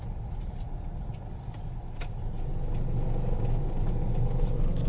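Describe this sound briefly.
Steady low rumble of a car driving on a wet road in the rain, heard from inside the cabin, with a few faint clicks.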